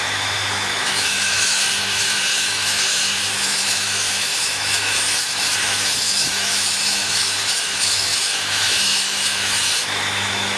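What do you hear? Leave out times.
Bamboo spoon pressed against a motor-driven drum sander, a steady abrasive hiss of wood on the spinning sanding sleeve over the motor's hum.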